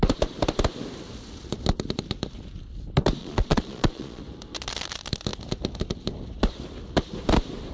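Aerial fireworks bursting overhead: sharp bangs at irregular intervals mixed with crackling, and a quick run of pops near the end.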